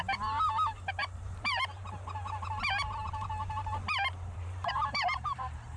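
Geese honking: many short, overlapping honks that rise and fall in pitch, with one longer held note in the middle.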